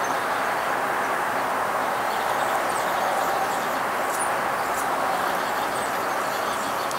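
Steady outdoor background noise, an even hiss-like hum, with faint, short high-pitched chirps scattered through the second half.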